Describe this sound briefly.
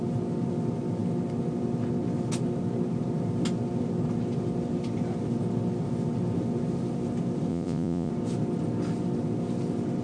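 Running noise inside a passenger car of an ICE high-speed train travelling at speed: a steady rumble under a hum of several steady tones.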